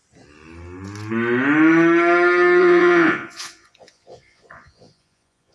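A Holstein-Friesian heifer mooing once: a single long call of about three seconds that climbs in pitch at the start, holds steady, then cuts off sharply.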